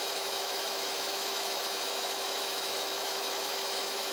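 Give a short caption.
Electric drill running at a steady speed with a soldering iron tip in its chuck, while a flat file rasps against the spinning tip to clean and reshape it. It makes a constant whine over a rasping hiss.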